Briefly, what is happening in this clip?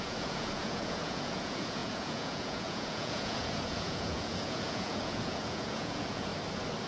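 Surf breaking on a Gulf of Mexico beach: a steady wash of noise that swells and eases slowly.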